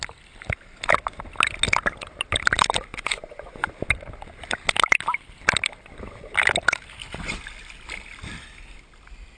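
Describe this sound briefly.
Sea water splashing and sloshing around an action camera's waterproof housing as it is moved through shallow water at the surface.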